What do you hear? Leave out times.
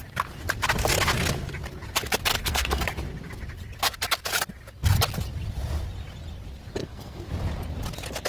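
A steel trowel clinking and scraping against a metal mortar pan as wet concrete is scooped and tipped into wooden formwork.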